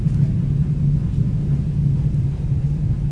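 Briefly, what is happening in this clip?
Steady low rumble of a suburban passenger train running along the track, heard from inside the coach, with a few faint clicks.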